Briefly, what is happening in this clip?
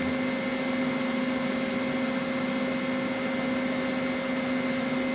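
1994 Hwacheon Hi Eco 31A CNC lathe running under power.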